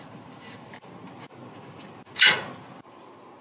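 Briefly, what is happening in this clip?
Gas torch flame whistling with a steady, high sound while a small metal hammer taps several times on a tin tab.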